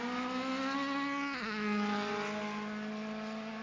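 Mercedes-AMG C63 DTM race car's naturally aspirated 4.0-litre V8 accelerating hard, its note rising. About one and a half seconds in it drops sharply with an upshift, pulls again, and drops once more with a second upshift near the end.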